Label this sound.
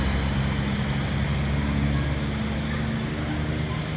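bus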